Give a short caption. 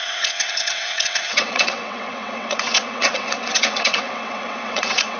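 Slide projector and camera clicking in quick clusters as the slide-scanning trigger box alternately fires the camera shutter and advances slides, over a low steady hum.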